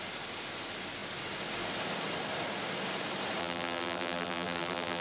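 1992 Daimler Double Six's Jaguar V12 engine idling steadily, warmed up to operating temperature.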